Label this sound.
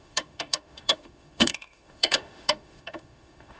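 car repair tools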